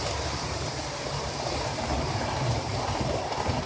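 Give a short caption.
Model railway train running along the track: a steady rumble of the locomotive's motor and the wheels on the rails.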